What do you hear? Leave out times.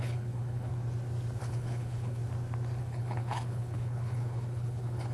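A knife cutting through hide and tissue around a doe's udder, a few short, sharp snicks over a steady low hum.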